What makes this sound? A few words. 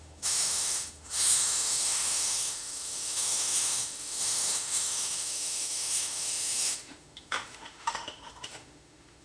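cooking spray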